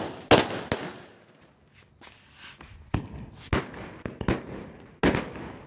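Diwali firecrackers going off on the ground: a run of about eight sharp bangs with crackling between them, irregularly spaced, with a short lull about one and a half seconds in.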